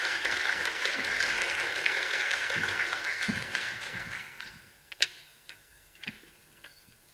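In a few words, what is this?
applause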